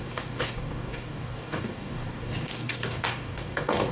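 Light clicks and taps from a parakeet's beak and feet on plastic darts in a toy dartboard and on the tabletop. A few scattered clicks at first, coming thicker about two and a half seconds in.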